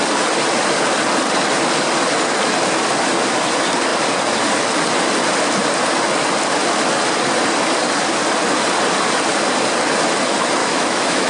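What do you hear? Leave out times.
Shallow mountain stream rushing and burbling over stones and small riffles, a steady, even water noise with no breaks.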